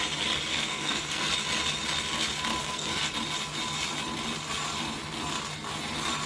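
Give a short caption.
DeWalt die grinder running at speed with a long-shank burr, cutting metal from the short side radius of a cylinder head port.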